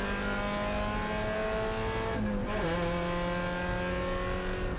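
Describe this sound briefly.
Spec Miata (Mazda MX-5) race car engine heard from inside the cockpit, running hard under load.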